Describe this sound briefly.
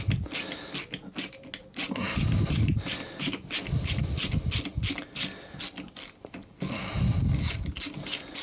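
Hand ratchet with a socket on an extension clicking in quick runs with short pauses, as loosened bolts are run out of a lawnmower gearbox casing.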